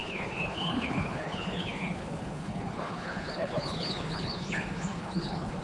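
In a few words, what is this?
bird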